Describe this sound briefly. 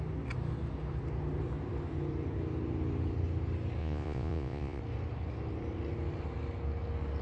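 Aerosol tire-sealant can discharging through its hose into a flat tire's valve stem: a steady low rumbling hiss with wavering tones.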